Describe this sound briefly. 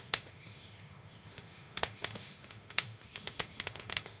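Small wood fire crackling with sharp, irregular pops under a flat stone on which eggs are frying. Faint bird calls are heard in the background.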